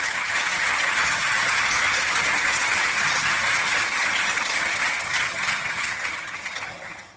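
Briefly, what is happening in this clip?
Audience applauding.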